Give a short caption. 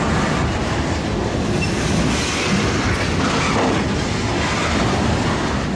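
Norfolk Southern freight train's tank cars and boxcars rolling past close below, with a steady clatter of steel wheels over the rails. A brief faint wheel squeal comes now and then.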